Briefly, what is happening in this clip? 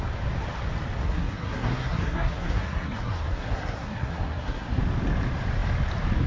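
Steady wind buffeting the microphone over rushing water, a dense low rumble with no distinct pitched engine note.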